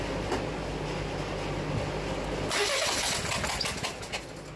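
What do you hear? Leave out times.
Turbocharged direct-injection Volvo engine idling steadily during a running compression test on one cylinder.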